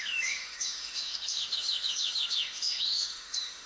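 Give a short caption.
Several songbirds singing, with fast chirping trills and short calls over faint outdoor background noise.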